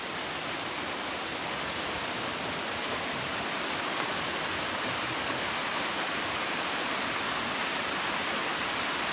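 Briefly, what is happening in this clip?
Small waterfall splashing down a rocky bank: a steady rush of falling water.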